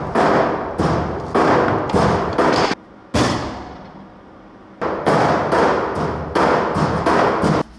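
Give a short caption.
Blacksmith's hand hammer striking hot steel on an anvil, forging a rounding hammer head.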